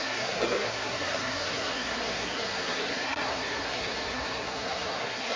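Steady whooshing din of a shrimp-fishing pond's aerators churning the water, with a short sharper sound less than a second in.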